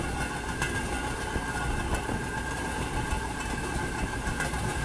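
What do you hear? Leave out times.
Small open rail vehicle running along narrow-gauge track: steady running noise with a steady high whine and irregular clicks of the wheels over rail joints.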